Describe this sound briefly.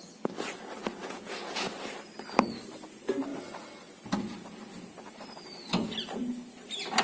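Rose-ringed (Indian ringneck) parakeets calling with short, sharp, shrill calls at irregular intervals.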